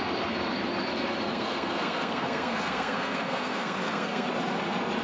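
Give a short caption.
Jet noise from Kawasaki T-4 trainers' twin IHI F3 turbofan engines as the aircraft fly past overhead. It is loud and steady.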